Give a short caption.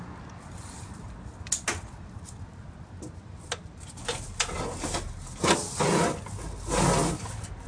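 Steel cable tire chains with coiled steel spring rollers rattling and clinking as they are handled and lifted up around a tire.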